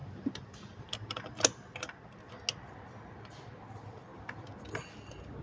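Light, irregular metallic clicks and taps of a long-shafted hand tool working a bolt in an open engine bay, with one sharper click about one and a half seconds in.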